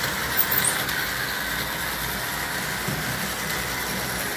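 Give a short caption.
Model BR 151 electric locomotive running with a long train of wagons on a model railway: a steady whirr of the motor and the rolling of small wheels on the track.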